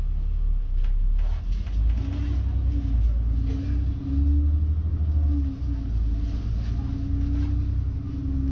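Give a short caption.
A London bus's engine and road noise heard from inside the bus while it drives: a continuous low rumble and engine hum.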